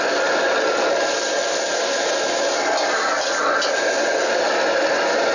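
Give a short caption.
Stir-frying in a wok on a gas wok range: a steel ladle scrapes and clanks against the wok as egg and rice are tossed. Under it runs the steady rush of the burner and the kitchen extraction, which goes on without a break.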